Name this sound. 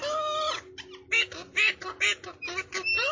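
parrot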